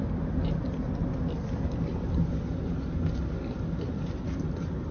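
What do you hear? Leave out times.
Steady drone of a moving car's road and engine noise heard inside the cabin, with faint scattered clicks of piglets eating wet feed from plastic tubs.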